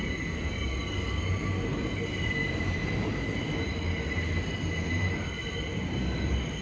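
Subway train running through a tight loop track, heard from inside the car: a steady low rumble of the wheels on the rails with a continuous high-pitched squeal of steel wheels grinding round the curve.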